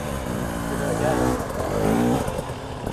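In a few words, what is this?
dirt bike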